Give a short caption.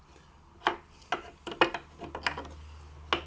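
Small metal clicks and taps as a bolt and its parts are handled and fitted by hand into a 1/6 scale model tank's metal drive case: about eight sharp, irregular clicks, over a faint low hum.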